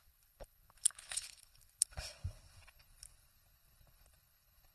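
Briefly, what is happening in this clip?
Close-miked mouth sounds of eating and drinking.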